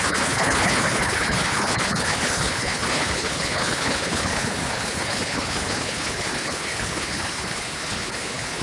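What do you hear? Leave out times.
Waterfall plunging into its pool.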